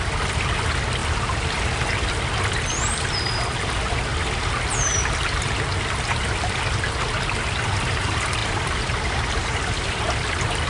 Compton Spring/Town Branch Tributary, Bentonville, Arkansas, USA - Shore Lunch
Recording of Compton Spring/Town Branch Tributary near Shore Lunch artwork from Art Trail
Arkansas, United States, 22 April 2022